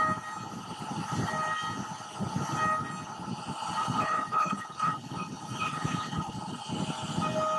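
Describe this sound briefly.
CNC router spindle cutting wood with a large carving bit: a pitched whine that swells and fades again and again as the cutter's load changes, over a rough, crackly cutting noise.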